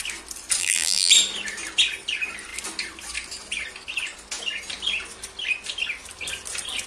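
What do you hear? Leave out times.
Pet lovebirds in a cage chirping and chattering softly, broken by four loud, sharp bursts of wing-flapping or shrill calls spread through the stretch.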